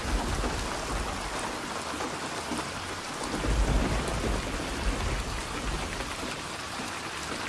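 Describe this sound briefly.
Very heavy rain falling steadily.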